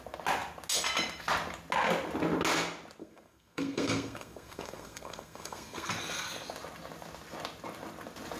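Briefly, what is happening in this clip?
A wooden spatula stirs and scrapes thick green masala paste in an aluminium pot.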